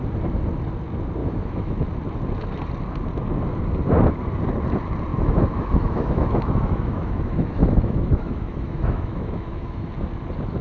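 Wind rushing over an action camera's microphone on a moving mountain bike, with a low rumble from the tyres on asphalt and a few knocks from bumps, the strongest about three and a half seconds in and about seven and a half seconds in.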